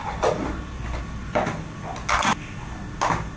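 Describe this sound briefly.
A few light clicks and knocks of kitchen utensils and containers being handled.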